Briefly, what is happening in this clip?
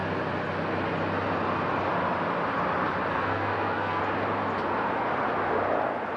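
Car engine running steadily.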